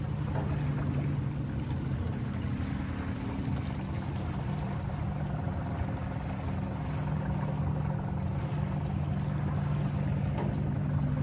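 Outboard motor of a small aluminium fishing boat running slowly close by: a steady low engine hum.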